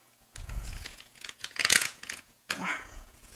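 A plastic sachet of ground paprika crinkling and rustling as it is opened, in three short bursts, the middle one loudest.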